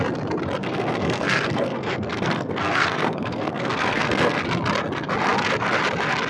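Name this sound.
train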